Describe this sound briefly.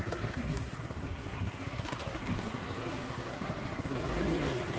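Honda Forza MF13 scooter's single-cylinder engine idling through its stock exhaust.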